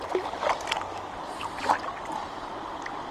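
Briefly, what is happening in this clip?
Hooked trout thrashing and splashing in shallow river water.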